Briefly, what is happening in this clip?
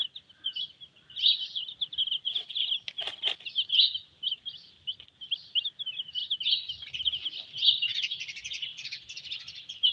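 A brood of Silkie chicks peeping without pause, many high, quick chirps overlapping.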